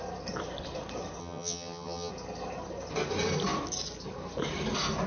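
Rustling handling noise from a hand close to the recording device's microphone, in two short bursts about halfway through, over a steady low hum.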